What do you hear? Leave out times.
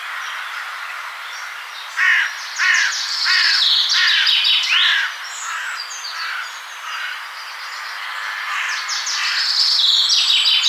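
Small songbirds singing.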